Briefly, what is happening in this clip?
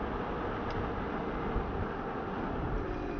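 Road noise while riding a fat-tire e-bike in traffic.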